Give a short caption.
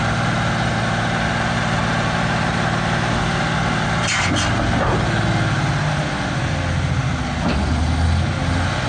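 John Deere 850K crawler dozer's diesel engine idling steadily.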